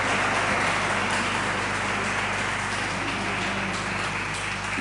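Audience applauding: a dense patter of clapping that slowly fades.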